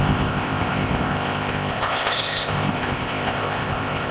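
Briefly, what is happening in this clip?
An engine running steadily at a constant speed, a low even hum throughout.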